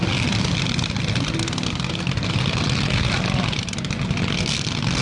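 Fireworks going off without a break: dense crackling, many small pops close together over a steady rushing hiss and low rumble.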